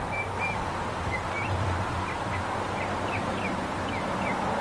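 Small birds chirping, short high calls scattered throughout, over a steady low hum and hiss.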